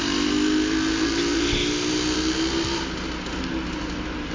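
Motor vehicle running: a steady low engine hum with road noise, which eases off about three seconds in.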